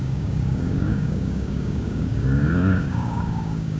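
Dirt bike engine idling steadily, left running near the downed rider, with a brief faint voice about two and a half seconds in.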